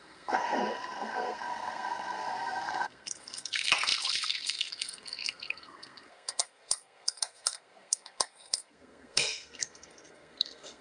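Close-miked kitchen prep sounds: a steady squeaky tone for about two and a half seconds, then liquid pouring into a glass dish, then a run of sharp clicks and taps as a metal spoon scoops set jelly from the glass dish.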